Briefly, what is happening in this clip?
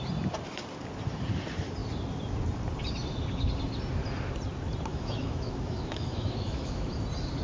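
Outdoor sound of a horse being ridden around a sand arena: soft scattered knocks and clicks of hooves and tack over a low steady rumble, with a few faint high chirps.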